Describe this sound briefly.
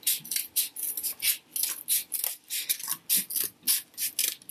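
Scissors cutting through thick cardboard.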